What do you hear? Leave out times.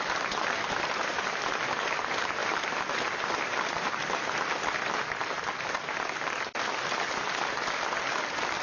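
Large audience applauding steadily as a speaker takes the podium.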